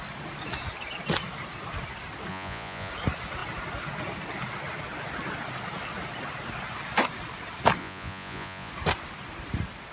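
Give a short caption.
Insects chirping faintly in a fast, even, high-pitched pulsing trill, with a few sharp knocks scattered through it.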